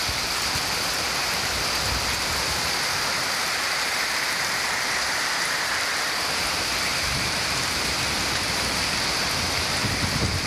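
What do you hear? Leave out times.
Heavy wind-driven rain in a violent storm, a loud steady hiss.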